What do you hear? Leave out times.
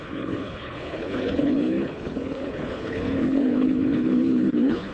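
Dirt bike engine being ridden.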